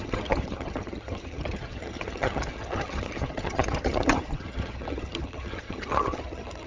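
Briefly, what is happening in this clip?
Mountain bike descending a steep, rough trail: tyres rolling over dirt and rock, with frequent clattering knocks from the bike over bumps and wind noise on the microphone.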